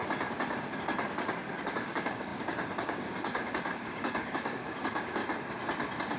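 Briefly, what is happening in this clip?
Freight train passing close by, hauled by a VL11 electric locomotive.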